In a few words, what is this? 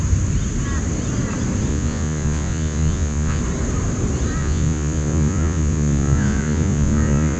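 birds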